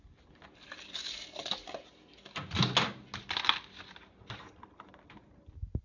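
Rustling and crinkling handling noise with several sharp knocks, loudest about three seconds in, then a few short clicks about six seconds in.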